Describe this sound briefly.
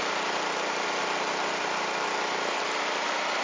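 Honda engine running steadily on wood gas from a gasifier, driving an alternator.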